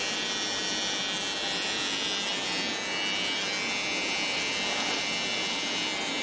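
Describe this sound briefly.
Corded electric hair trimmer running with a steady buzz, cutting short dry hair around the ear.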